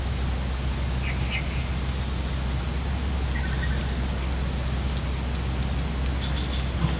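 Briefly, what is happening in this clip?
Insects droning steadily in a high, even pitch, with a steady low hum underneath and a few faint short chirps.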